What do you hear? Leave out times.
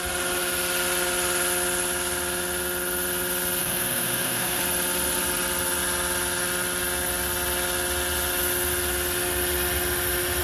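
Roban EC145 super-scale RC helicopter spooling up, lifting off and flying past low.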